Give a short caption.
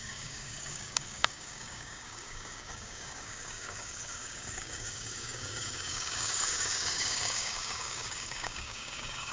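TrackMaster Henry battery toy engine running on plastic track.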